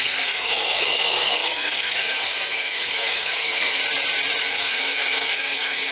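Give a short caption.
Angle grinder running at speed, its abrasive disc grinding a steel blank cut from a used disc blade: a steady high whine with a gritty edge.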